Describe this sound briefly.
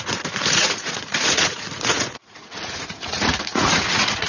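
Plastic poly mailer bag crinkling and tearing as it is ripped open and handled by hand.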